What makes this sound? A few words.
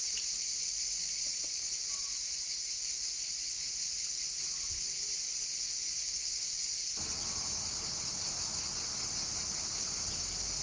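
insects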